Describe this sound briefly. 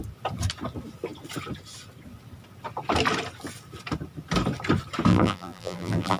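Irregular knocks, clicks and rustling as a fishing handline is hauled in and handled on a small wooden boat.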